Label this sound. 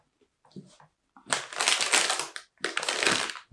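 snack bag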